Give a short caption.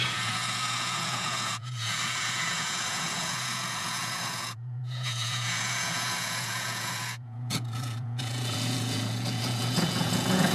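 Wood lathe running with a steady motor hum while a hand-held turning tool cuts the inside of a spinning monkey puzzle wood vase blank.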